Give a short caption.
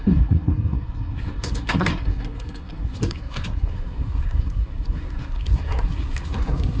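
Steady low wind rumble on the microphone.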